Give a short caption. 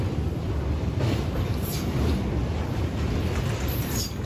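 Passenger train running at speed, heard loud at an open coach door.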